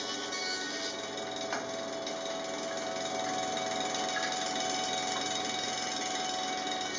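Woodworking jointer running steadily while a board is pushed across its cutterhead, a continuous whir with a few held tones.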